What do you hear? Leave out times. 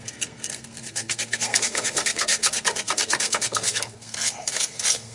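Small piece of sandpaper rubbed quickly back and forth over the corroded copper terminal stud of a new starter motor, scraping it down to shiny metal for a good cable connection.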